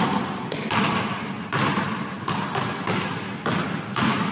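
Basketball bouncing on a gym floor: about seven sharp thumps at uneven intervals, each echoing through the large hall.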